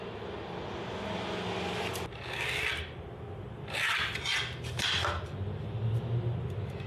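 Pencil scratching lines onto a melamine-faced board along a steel square: several short scratchy strokes, the loudest in a cluster about three and a half to four and a half seconds in.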